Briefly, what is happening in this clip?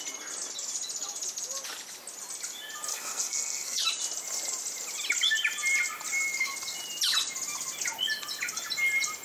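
Forest birds singing.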